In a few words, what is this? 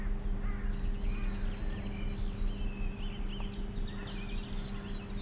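swift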